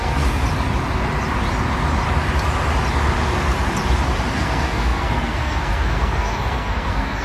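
Steady low rumble and hiss of outdoor background noise, with a few faint ticks.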